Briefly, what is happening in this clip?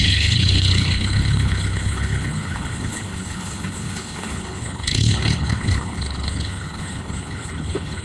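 Off-road 4x4's engine running at low speed as it crawls through tall grass, with a few short loud bursts.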